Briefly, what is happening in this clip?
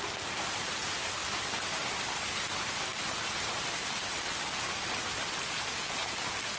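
Steady rain falling: an even hiss with many individual drops ticking through it, and a few louder drops standing out.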